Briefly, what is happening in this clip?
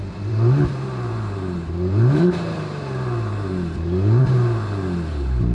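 2022 Genesis G70's 3.3-litre twin-turbo V6 exhaust.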